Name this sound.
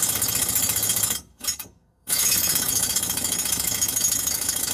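air wrench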